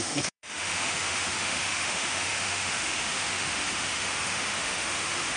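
Steady, even rushing noise outdoors beside the water, with a few brief handling knocks just before a short cut near the start.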